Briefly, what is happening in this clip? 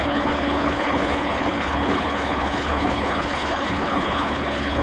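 Running noise of an E231 series 1000-number suburban electric train with renewed traction equipment, heard from inside the car: a continuous rumble of wheels on rail with a steady hum holding one pitch.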